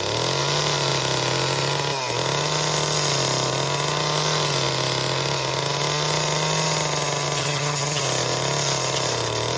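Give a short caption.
Chainsaw running at high speed while carving wood.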